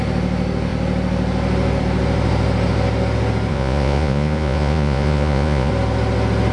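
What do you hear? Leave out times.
ProCharger-supercharged 5.3-litre V8 of a 2003 Chevy Silverado running steadily on a chassis dyno, its pitch holding level rather than sweeping up through a pull.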